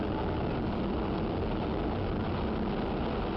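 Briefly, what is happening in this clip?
Staten Island Railway electric train running at speed, heard from inside the car: steady, unbroken track and running noise.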